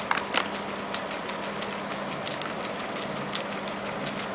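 Guinea pigs chewing carrot: a rapid, irregular scatter of small crisp crunching clicks, with a couple of louder crunches about half a second in.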